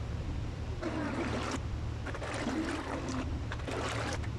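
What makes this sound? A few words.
waves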